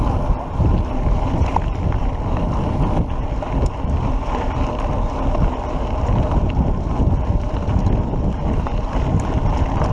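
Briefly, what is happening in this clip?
Steady wind buffeting a bike-mounted action camera's microphone while riding, over the low rumble of mountain bike tyres rolling on a rough dirt track, with a few faint clicks.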